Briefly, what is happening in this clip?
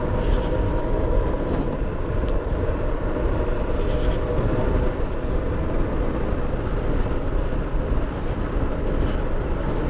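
Motorcycle riding on the road, recorded from a helmet-mounted camera: steady wind rumble over the microphone with the engine running underneath.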